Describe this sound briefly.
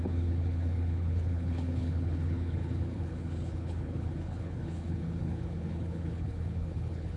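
Steady low hum, with a few faint scratches of a pencil on paper.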